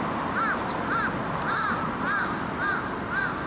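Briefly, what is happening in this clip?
Steady background hum of distant traffic.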